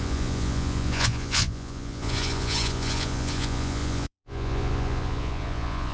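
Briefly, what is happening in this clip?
Sawmill engine running with a steady drone, with a few sharp clicks and knocks from doorknob hardware being fitted into a door.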